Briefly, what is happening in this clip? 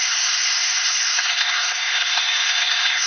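Skid steer working a Halverson HWP 150 firewood processor through a log.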